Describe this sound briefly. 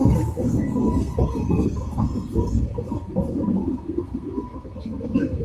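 CSX freight train cars rolling past close by.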